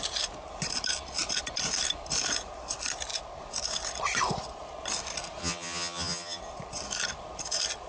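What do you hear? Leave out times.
Fingers scraping and crumbling loose soil and small stones in a shallow hole.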